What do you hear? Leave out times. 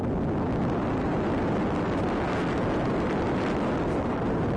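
Rushing airflow over a mobile phone's microphone mounted on a flying RC glider.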